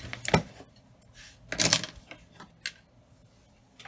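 Small hard craft tools being set down and moved on a cutting mat: a sharp click about half a second in, a short clatter near two seconds, and another click near three seconds.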